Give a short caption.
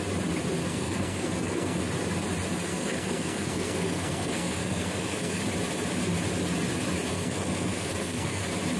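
An engine running steadily, with a few short clicks over it.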